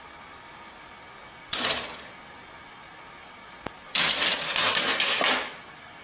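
Hard plastic clicks and rattling as a cat paws at a desktop computer's open CD drive tray: one sharp knock about one and a half seconds in, a single click a couple of seconds later, then a quick run of clattering clicks lasting about a second and a half.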